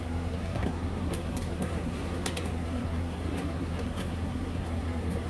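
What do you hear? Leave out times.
Steady low mechanical hum, like a shop fan or motor, under a few light clicks and taps of a metal brake line being bent by hand and moved against the workbench.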